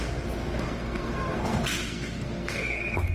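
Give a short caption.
Sharp knocks and a heavier thud of sticks and bodies in a scramble in front of the hockey net.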